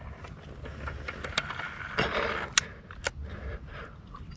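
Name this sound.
gun handling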